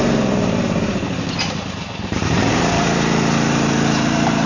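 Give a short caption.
Zero-turn riding lawn mower's engine running while mowing, a steady drone.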